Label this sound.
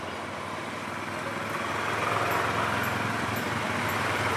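quad bike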